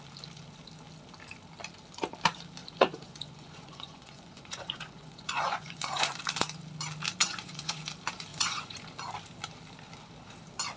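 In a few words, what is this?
frying oil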